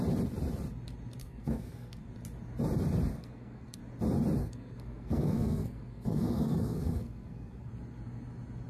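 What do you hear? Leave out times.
Aerosol spray can fired in short hissing bursts through a lighter flame, used as an improvised flamethrower.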